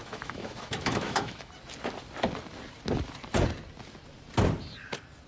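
Car door being opened and shut as someone gets in: a few lighter knocks and clicks, then two heavy thuds about a second apart.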